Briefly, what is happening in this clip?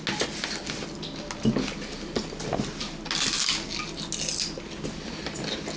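Raw celery being chewed close to the microphone: irregular crisp crunches and wet mouth sounds, scattered throughout with no steady rhythm.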